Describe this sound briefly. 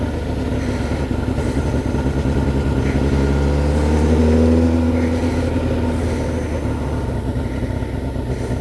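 Motorcycle engine running as the bike rides along, heard from the rider's seat with road and wind noise.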